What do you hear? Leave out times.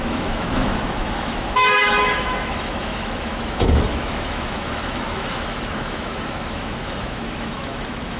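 City street traffic rumbling steadily.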